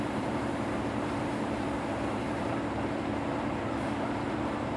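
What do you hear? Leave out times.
Steady low machine hum.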